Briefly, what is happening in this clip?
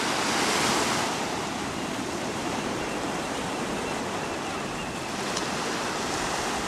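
Steady rush of Pacific surf.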